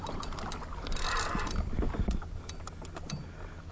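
Spinning reel cranked in short bursts under the load of a heavy fish being pulled straight up, its gears whirring about a second in and again near the end, with scattered light clicks and knocks from the rod and reel.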